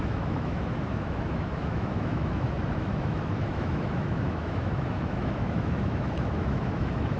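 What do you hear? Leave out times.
Steady, even outdoor rushing noise with no bird calls.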